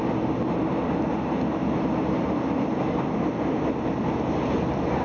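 Steady, loud running noise of an old electric commuter train in motion, heard from inside the carriage.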